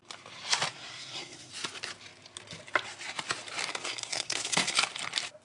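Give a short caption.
Crinkling and rustling of a tea box's packaging as a hand opens it and rummages inside, pulling out a pyramid tea bag, with many sharp crackles.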